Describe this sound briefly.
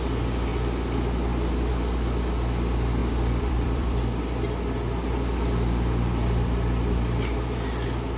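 Metal spatula scraping and rolling frozen ice cream off a steel cold plate in repeated rasping strokes, over a steady low machine hum.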